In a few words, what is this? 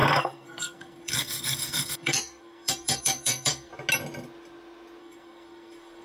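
welding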